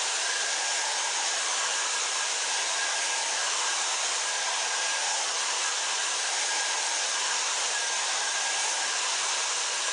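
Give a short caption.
Hair dryer blowing steadily, an even rush of air with a thin steady whistle, drying freshly applied leather dye.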